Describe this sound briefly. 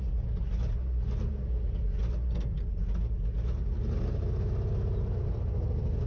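1956 Chevrolet truck's 235 inline six-cylinder engine running while the truck is driven, heard from inside the cab as a steady low rumble.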